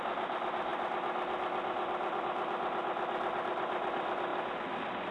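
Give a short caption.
A 1951 McLaren four-cylinder, 14-litre diesel engine of a 55 kW generator set running steadily.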